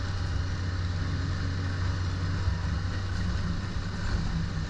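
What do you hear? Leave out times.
Snowmobile engine running steadily at cruising speed under the rider, a low even drone with a rushing noise underneath.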